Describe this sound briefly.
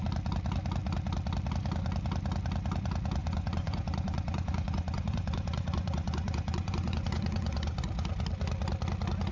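A V-twin motorcycle engine idling steadily, its exhaust pulses even and unbroken throughout.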